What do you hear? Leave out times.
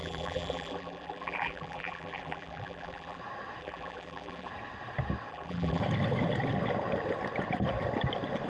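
Scuba diver breathing through a regulator underwater, heard through the camera's underwater housing.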